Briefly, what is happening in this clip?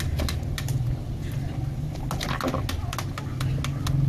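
Quick light clicks and taps of pomegranates being handled: knives cutting into the rinds and fruit knocking together in a wicker basket.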